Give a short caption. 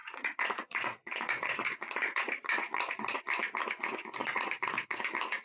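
Metal spoon beating coffee paste in a ceramic mug: a fast, continuous run of clicks and scrapes against the cup.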